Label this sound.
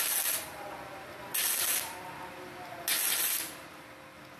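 welding arc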